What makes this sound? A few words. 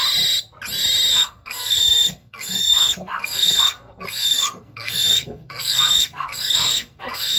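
piglet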